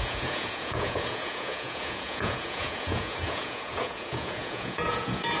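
A wooden spatula stirs and scrapes diced red onion in a dry nonstick pan, with a soft sizzle as the onion cooks without oil. A few sharp taps of the spatula on the pan come through the stirring.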